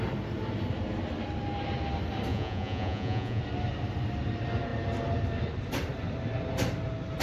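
Twin-engine jet airliner flying overhead: a steady low roar with an engine whine that falls slowly in pitch as it passes. A few sharp clicks near the end.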